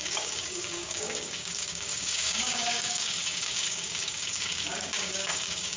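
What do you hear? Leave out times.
Masala-coated chicken feet sizzling and crackling in oil on a flat tawa as they are turned over with metal tongs.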